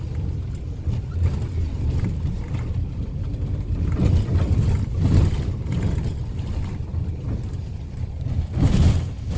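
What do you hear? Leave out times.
Moving vehicle heard from inside the cabin: a steady low engine and road rumble that grows slowly louder.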